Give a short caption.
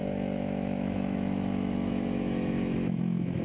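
Sport motorcycle engine running hard uphill, heard from the rider's own bike with wind rush over the helmet. The engine note rises and drops several times with throttle and gear changes.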